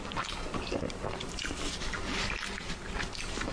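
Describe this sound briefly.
Close-miked eating sounds: a person biting and chewing food, with many short, sharp crunches and mouth clicks.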